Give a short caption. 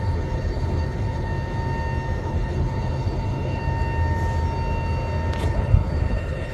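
The A330-P2F main-deck cargo door's hydraulic drive running as the door closes: a steady whine over a low rumble.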